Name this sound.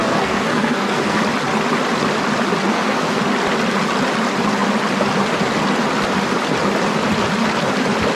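creek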